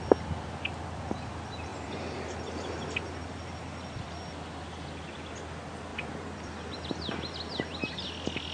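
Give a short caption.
Outdoor meadow ambience.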